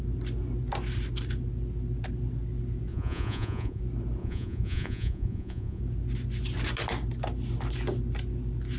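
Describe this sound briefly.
Stiff paper journaling cards being slid off a stack one at a time and laid down: soft rustles and light taps.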